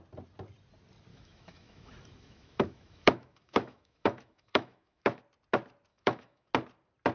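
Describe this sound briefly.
Wooden mallet pounding on a 1960s Magnavox console's wooden cabinet: a few light knocks.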